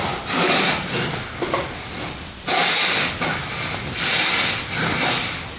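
A person breathing hard and audibly, in soft noisy breaths about one a second, with a sharper, louder breath about two and a half seconds in.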